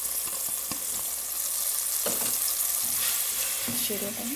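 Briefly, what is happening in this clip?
Chopped onion sizzling in hot olive oil in a metal pan.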